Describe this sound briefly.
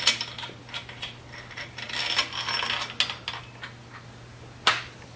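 Steel main bearing caps and bolts clinking and scraping as they are set by hand onto a VW/Audi 1.8T engine block.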